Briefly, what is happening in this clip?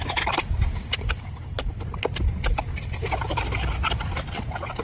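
Scissors cutting paper: faint, irregular snips and paper rustling.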